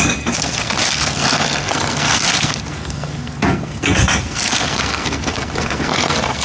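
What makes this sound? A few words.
footsteps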